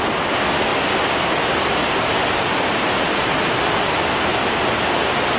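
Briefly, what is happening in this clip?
A steady rushing noise.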